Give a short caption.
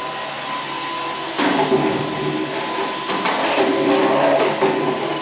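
Cordless stick vacuum cleaner running continuously with a steady high motor whine over the rush of suction.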